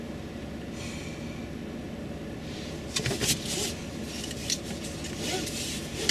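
Steady low hum inside a vehicle's cabin. From about two and a half seconds in come sharp clicks and short rustles of handling noise, which grow more frequent near the end.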